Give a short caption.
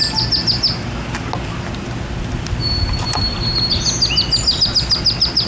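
Wood duck ducklings peeping.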